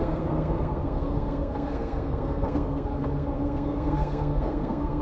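Electric bike riding along a trail: a steady motor whine of several held tones over a continuous low rumble from the tires and the ride.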